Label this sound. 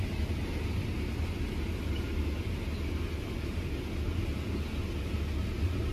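farm machinery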